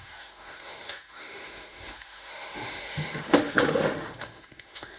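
Knocks and rustling as a fridge door is opened and things inside it are handled, with the loudest knocks a little past halfway.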